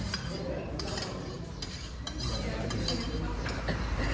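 Cutlery and dishes clinking and scraping as people eat, in scattered sharp clicks over a steady low hum.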